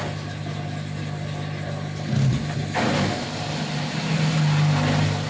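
Candy washing machine on its final spin: the motor hums steadily as the drum speeds up, with a brief knock about two seconds in and a rushing sound that builds from about two and a half seconds in.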